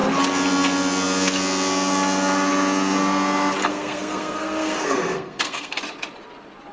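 Level crossing barrier mechanism's motor whining steadily as the barriers lower. It winds up at the start, winds down about four and a half seconds in, and a few sharp clicks follow as it stops.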